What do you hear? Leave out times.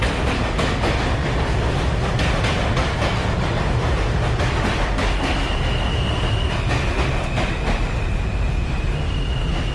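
New York City subway train on an elevated line running alongside the platform: a loud, steady rumble and clatter of wheels on rail.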